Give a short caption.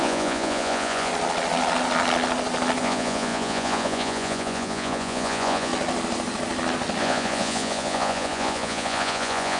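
Helicopter rotor and turbine engine running as it descends, hovers low and sets down, growing louder as it comes near.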